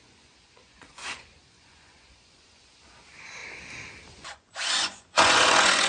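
Cordless impact driver driving a screw into 2x lumber: a short burst about four and a half seconds in, then a longer loud run of over a second near the end as the screw is sunk.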